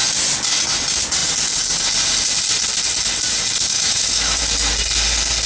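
Stick (shielded metal arc) welding on a steel camshaft: the electrode arc strikes about a third of half a second in and then crackles and hisses steadily as weld is laid onto the shaft. A low steady hum joins about four seconds in.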